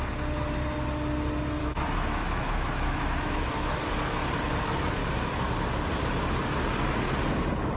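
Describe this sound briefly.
Diesel truck engine idling steadily, with a few sharp knocks or clicks later on.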